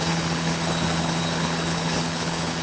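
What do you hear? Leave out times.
CNC router spindle running a large panel-raising cutter through a cherry panel, a steady high-speed machine whine over a hiss of cutting.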